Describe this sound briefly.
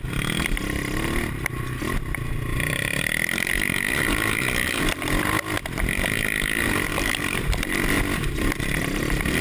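Pit bike's single-cylinder four-stroke engine revving up and down as it is ridden hard over a bumpy dirt trail, heard from the handlebars. Rattling and knocks from the bike over the bumps run throughout.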